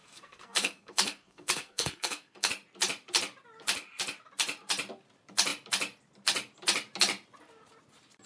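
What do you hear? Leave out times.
Nail gun firing nails into pallet-wood slats.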